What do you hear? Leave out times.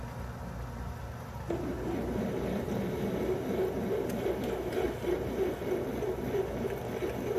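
Atlas metal lathe running, with a large twist drill being fed into a piece of 2-inch hex stock in the 3-jaw chuck.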